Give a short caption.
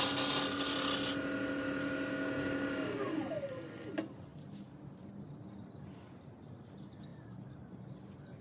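Wood lathe running with a steady motor whine while a gouge cuts the spinning wooden blank with a scraping hiss.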